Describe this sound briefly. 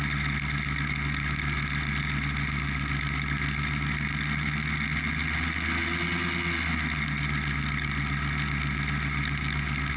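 BBV2+2 hovercraft's engine and lift/thrust fan running steadily under way over ice.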